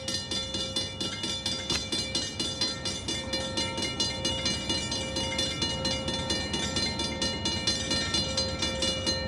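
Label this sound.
railroad bell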